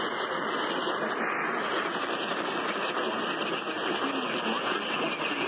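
Steady hiss of static from an AM radio receiver's speaker, tuned to 1470 kHz medium wave, with no programme or voice coming through.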